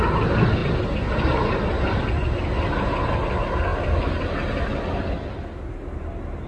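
Brussels Airlines Airbus A330 jet passing low overhead on approach with its gear down. Its engines give a steady rumble with a high whine on top, fading as it moves away; the whine dies out about five seconds in.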